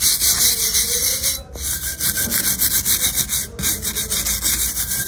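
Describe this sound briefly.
Hand abrasive work on the steel of a vintage Wilton C-clamp: quick, uneven scratchy rubbing strokes with short breaks, typical of sanding or rubbing down rusty metal.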